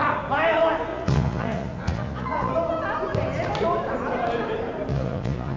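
Voices talking and calling across a gym, with one sharp, loud smack of a volleyball about a second in and a few fainter knocks after it.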